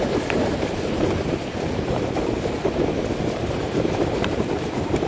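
Dog sled running at speed over a packed snow trail: a steady rushing, scraping noise of the runners on snow, with wind buffeting the microphone.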